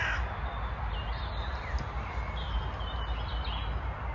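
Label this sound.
crow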